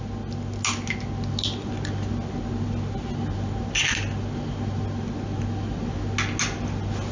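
An egg tapped and cracked against a glass mixing bowl, with the shell pulled apart and handled: a few sharp clicks and taps, the loudest about half a second in, over a steady low hum.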